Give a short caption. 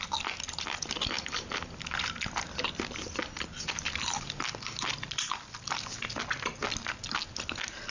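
Close-miked chewing of crunchy raw seafood: many quick, sharp crunches in rapid succession throughout.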